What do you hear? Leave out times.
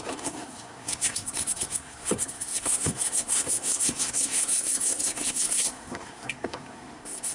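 Paint being scraped off a diecast toy car body with a stick, in bursts of short scraping strokes with pauses.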